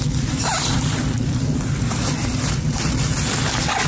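Plastic bubble wrap rustling and crinkling as it is handled and folded, with a louder rustle about a second in and another near the end, over a steady low hum.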